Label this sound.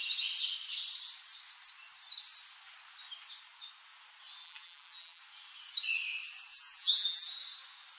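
bird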